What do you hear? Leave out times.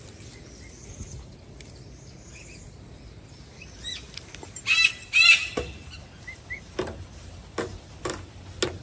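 Black-tailed prairie dogs barking.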